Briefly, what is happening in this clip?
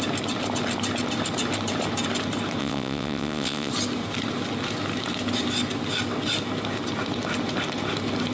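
A silicone-coated wire whisk stirring thick chocolate cream in a nonstick pot, with light clicks and scrapes of the wires against the pot. A steady low hum runs underneath.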